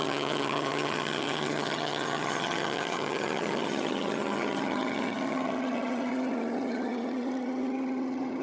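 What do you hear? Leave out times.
Small two-bladed helicopter lifting off and flying away.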